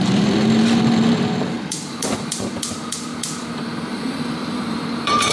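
Gas hob's igniter clicking about six times, roughly three a second, followed near the end by a short, louder metallic clatter with a brief ring. Before the clicks, a low hum rises in pitch and then holds steady.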